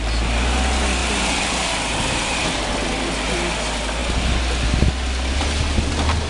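A 1997 Suzuki Sidekick 4x4 driving slowly on a rough dirt trail: a steady low engine drone under a rushing noise of tyres and wind, heard from outside the vehicle. A few sharp knocks come in the last couple of seconds.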